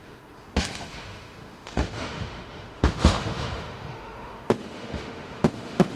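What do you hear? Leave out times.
Fireworks display: aerial shells bursting one after another at irregular intervals, each a sharp bang that fades off, some coming in quick clusters of several bangs.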